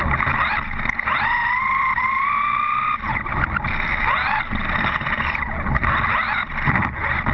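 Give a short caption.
1/10-scale 4WD RC truck driving on a concrete floor, heard from a camera mounted on the truck: its motor whines up and down in pitch as it speeds up and slows, over steady tyre and drivetrain noise.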